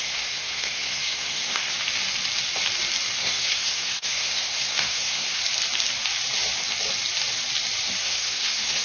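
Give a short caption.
Diced onions and carrots sizzling steadily in hot oil in a non-stick frying pan, with a few light scrapes and taps of a spatula as the vegetables are stirred.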